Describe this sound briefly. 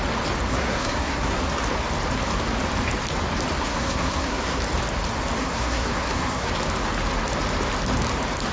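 Steady rain falling, an even hiss with scattered faint ticks of individual drops.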